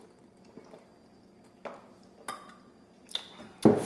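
Someone drinking beer from a glass bottle, with a few faint clicks and gulps, then a sharp knock near the end as the glass bottle is set down on the table.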